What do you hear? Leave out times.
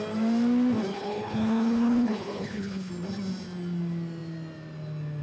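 Ferrari 488 GT Modificata's twin-turbo V8 at race pace, heard from inside the cockpit. The engine climbs in pitch under full throttle with sharp drops at each upshift.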